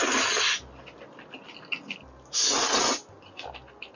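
Black bean noodles (jjajangmyeon) slurped up from chopsticks in two long, loud slurps, the first ending under a second in and the second about two and a half seconds in.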